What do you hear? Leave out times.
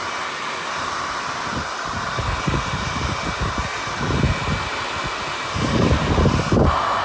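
Handheld hair dryer running steadily with a thin motor whine, blowing on wet hair to dry it. Several short low gusts come through as the airflow is swung across the hair.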